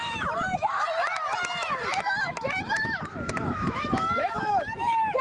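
Several high-pitched voices shouting over each other on a football pitch, with a few sharp knocks around the middle.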